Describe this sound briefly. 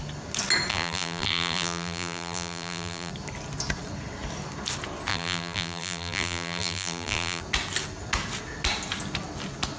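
Soft, sticky almond burfi dough squelching as ghee-greased hands squeeze and roll it into a ball, with many irregular small clicks and smacks.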